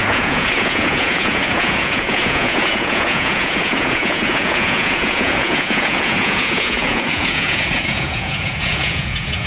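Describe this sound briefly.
An intercity passenger train running past at speed, its wheels clattering over the rail joints with a steady rushing noise.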